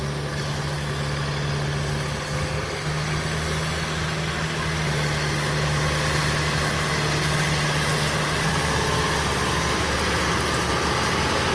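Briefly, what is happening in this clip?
Tractor diesel engines running while towing mud-stuck vehicles.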